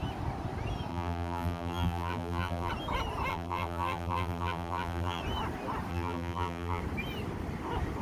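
Gull calling a long run of short, repeated honking notes, about three a second, for about five seconds, with other gulls giving single short cries around it.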